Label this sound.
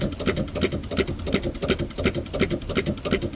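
Stirling engine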